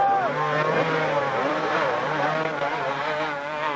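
Several 250cc two-stroke motocross bikes revving hard at once, their engine notes overlapping and rising and falling, as riders bogged in deep mud spin their rear wheels.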